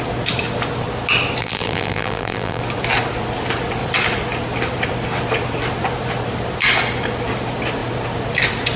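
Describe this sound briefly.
A person chewing mouthfuls of taco.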